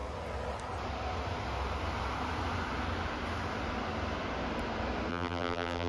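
MBTA commuter rail diesel locomotive running as its train moves along the station platform: a steady, loud low engine rumble under the broad noise of the train.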